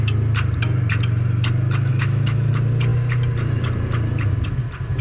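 Sharp clicks at an even pace of about two a second, like a motorcycle's turn-signal flasher, over the low, steady running of a Yamaha sport bike's engine at walking pace. Near the end the engine settles into a pulsing idle.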